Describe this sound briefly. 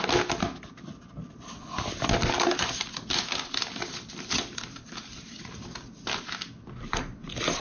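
Paper instruction leaflets and cards being handled and unfolded, rustling and crinkling in irregular bursts.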